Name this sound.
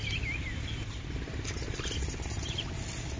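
birds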